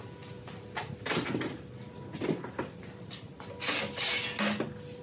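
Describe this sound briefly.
Sharp knocks and clicks from boards and steel pipe clamps being set and tightened.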